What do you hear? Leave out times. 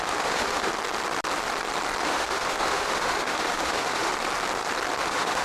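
Steady rain falling, an even, unbroken hiss that does not let up or change.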